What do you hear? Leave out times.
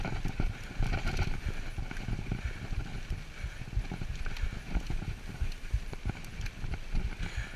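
Mountain bike being ridden fast down a dirt trail: a continuous, irregular clatter of knocks and rattles from the bike and tyres over the bumpy ground, over a steady low rumble.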